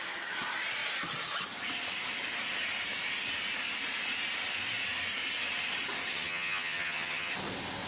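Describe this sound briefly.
Steady hissing spray noise from washing a car, in a run of short cuts whose sound changes abruptly at each cut.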